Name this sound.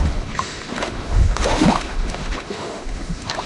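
wind and water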